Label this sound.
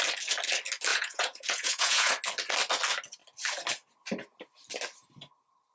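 foil wrapper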